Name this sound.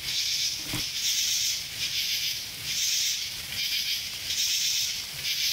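insects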